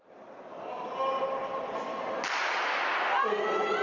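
A starting gun fires a single sharp crack about halfway through, ringing out in a large indoor hall. Crowd chatter runs underneath and rises after the shot.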